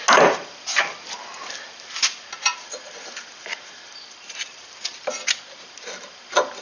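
A loud click, a bolt set down on a wooden workbench, then scattered light clicks and scraping as the sheet-metal blower housing of a Predator 212 engine is worked loose and lifted off.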